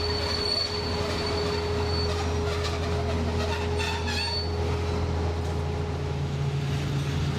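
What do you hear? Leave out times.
Passenger train coach running on rails, heard from inside.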